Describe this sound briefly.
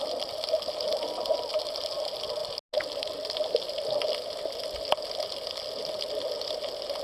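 Underwater ambience on a coral reef recorded with the camera submerged: a steady wash of water noise with constant fine crackling clicks.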